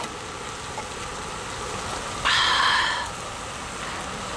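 Marinated pork galbi sizzling steadily in a pan over a camping burner. A louder sound of just under a second stands out about halfway through.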